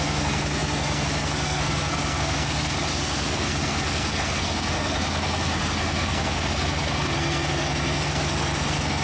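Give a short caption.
Band sawmill running, its band blade sawing lengthwise through a hardwood log.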